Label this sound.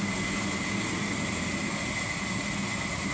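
car engine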